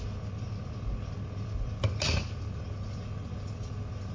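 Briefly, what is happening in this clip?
A steady low hum of a small motor or fan. A few sharp clicks or knocks come through it.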